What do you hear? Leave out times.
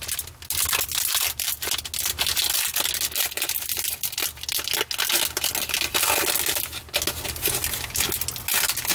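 A foil 2004 Bowman's Best football card pack being torn open and crinkled in the hands.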